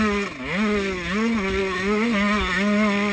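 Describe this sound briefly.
Pit bike engine heard from on board, revving up and down again and again as it is ridden round a dirt motocross track.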